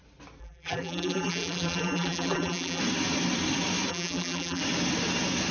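A vacuum motor switches on abruptly about half a second in, its whine rising as it spins up, then runs steadily with a loud rushing sound.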